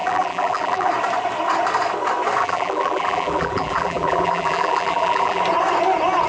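Home-built Tantillus Plus 3D printer running a high-speed print, its stepper motors whining at shifting pitches as the print head moves quickly back and forth over a steady mechanical whir. A deeper hum joins a little past halfway.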